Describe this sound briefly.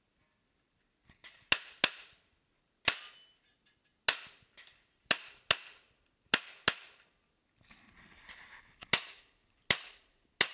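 A shot timer's short high start beep.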